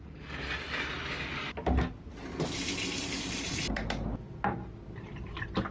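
Water running from a tap in two bursts of a little over a second each, followed by a few light clicks and knocks of things being handled.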